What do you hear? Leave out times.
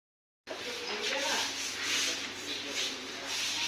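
Rubbing and scraping handling noise from a phone camera being carried and swung about.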